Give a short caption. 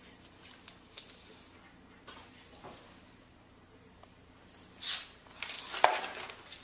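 English bulldog squeezing into a small cardboard box, the cardboard crumpling, scraping and tearing under it in bursts of rustling.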